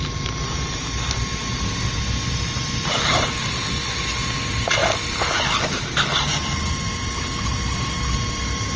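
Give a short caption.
Electric drivetrain of an Axial SCX10-based RC rock crawler whining at a steady pitch as it crawls slowly over concrete rubble.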